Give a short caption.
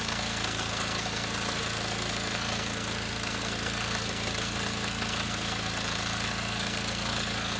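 Honda gas engine of a pressure washer running steadily at one constant speed. It drives the pump of a hydro jetter that is blasting a drain line.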